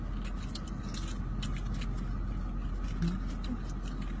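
Car on the move: a steady low rumble of engine and road noise, with scattered small clicks and rattles.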